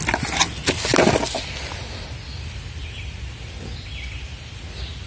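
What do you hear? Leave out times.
Camera handling noise.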